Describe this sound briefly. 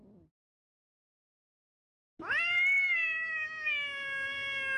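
Domestic cat giving two long, drawn-out angry meows.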